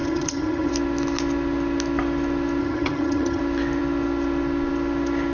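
Steady electrical hum throughout, with a few faint, scattered clicks from a brass buckle and leather strap being handled.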